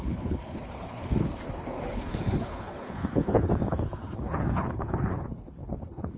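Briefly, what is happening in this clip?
Wind buffeting the microphone at a seaside shore, an uneven low rumble in gusts.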